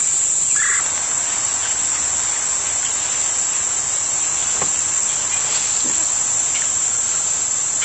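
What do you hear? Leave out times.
Cicadas singing in the summer trees: a steady high-pitched drone, with a few faint clicks.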